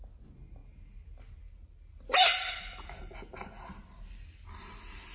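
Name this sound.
frog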